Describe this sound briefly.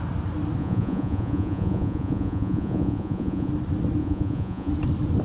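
Wind rushing over the microphone of a bike-mounted camera while cycling, mixed with tyre and road noise, with a steady low hum underneath.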